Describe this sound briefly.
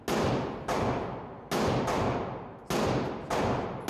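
Handgun fired shot after shot on an indoor range.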